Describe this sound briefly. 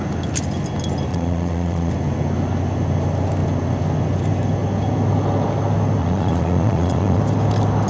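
A cat's collar tinkling in scattered light clinks as the cat walks and sniffs about, over a steady low hum.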